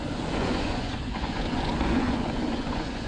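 Mountain bike riding fast down a dirt trail: wind rushing over the action camera's microphone, mixed with the tyres rolling over the dirt. The noise is steady and dense, heavy in the lows, with no breaks.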